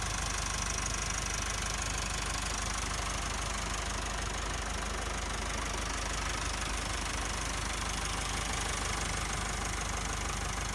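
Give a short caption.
Massey Ferguson 383 tractor's four-cylinder Perkins diesel engine idling steadily.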